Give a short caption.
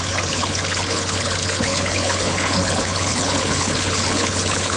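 Desert Fox spiral gold-panning wheel running: water from its spray bar splashes over the turning spiral and pours off its edge into the tub below, with a steady low hum underneath.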